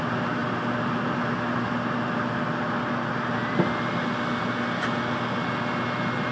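Interior running noise of a 700 series Shinkansen passenger car: a steady rush of wheel and air noise with a low hum. A faint high tone comes in about halfway and holds, and there is a single light click at about the same point.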